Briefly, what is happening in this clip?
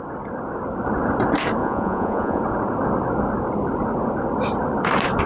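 Steady rushing background noise.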